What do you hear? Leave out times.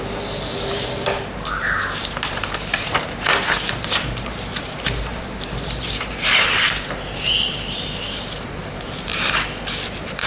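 A sheet of paper being handled, creased and torn along a fold to take off the excess strip.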